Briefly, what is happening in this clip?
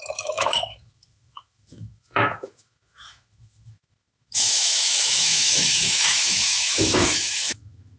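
Glass beakers handled on a bench, with scattered knocks and liquid sloshing.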